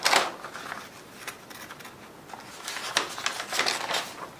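Paper rustling as printed instruction sheets are handled and a page is turned over, in two bouts: a short one at the start and a longer one from about three seconds in.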